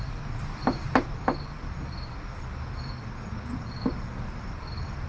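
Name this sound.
insect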